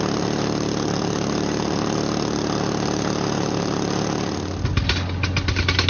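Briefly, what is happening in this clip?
Truck-mounted rock drill boring into bedrock.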